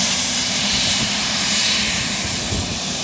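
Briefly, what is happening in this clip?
Business jet taxiing on a runway, its turbofan engines running at low taxi power: a steady whine over a low rumble.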